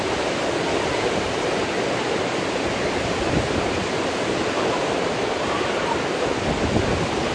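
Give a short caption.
Ocean surf washing onto a sandy beach, heard as a steady rushing noise.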